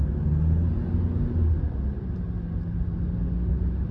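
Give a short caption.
A vehicle's engine running with a steady low rumble and hum.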